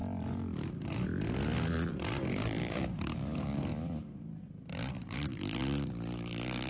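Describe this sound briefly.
ATV (quad) engines revving up and down hard, the pitch rising and falling again and again as riders work them over a log obstacle, mixed with clattering knocks.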